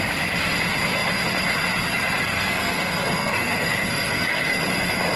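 Train running along the track: a steady rumble of wheels on rail with no distinct knocks.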